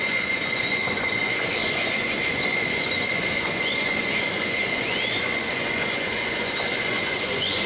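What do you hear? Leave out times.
Forest ambience: a steady, high-pitched insect drone with a few short bird chirps scattered through it.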